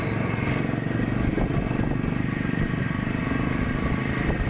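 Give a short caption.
Electric key-copying machine running, its vertical end-mill cutter milling a metal key blank while a tracer follows the original key.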